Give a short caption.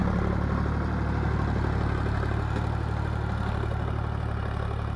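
Sonalika DI 745 tractor's three-cylinder diesel engine running steadily under load, pulling a disc plough through the soil.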